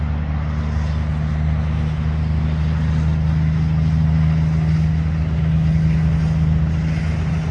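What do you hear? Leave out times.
Heavy trucks driving past on a highway.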